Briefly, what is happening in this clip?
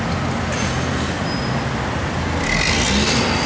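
Road traffic going by.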